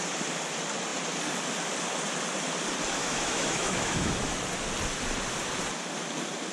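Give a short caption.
Mountain creek water rushing over shale and a small waterfall pouring into a plunge pool, a steady hiss of running water.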